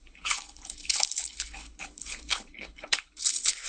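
Crispy fried chicken crunching as it is bitten and chewed, a steady run of crackling crunches from the crust.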